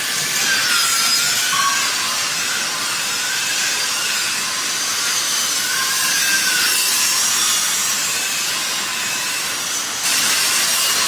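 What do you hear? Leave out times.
Slot cars racing: their small electric motors whine, the pitch rising and falling as the cars speed up and slow for the turns, with several louder sweeps as cars pass close.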